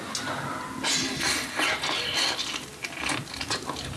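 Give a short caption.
Close mouth sounds of biting and chewing corn on the cob: a steady run of small crisp clicks and wet smacks.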